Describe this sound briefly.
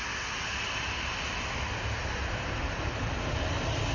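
Jet engines of a Turkish Airlines airliner spooling up.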